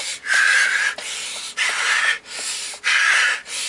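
A man breathing hard and fast while straining to push a minivan: four loud, rasping breaths a little over a second apart.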